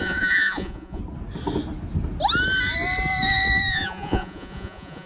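Riders screaming on a splash-boat water ride as the boat runs down the chute: a short scream at the start, then a longer held scream of about two seconds. Underneath is the steady rush of water.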